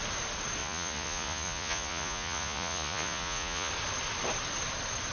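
Steady rushing of a shallow river flowing over rocks. A thin, steady high-pitched tone runs above it.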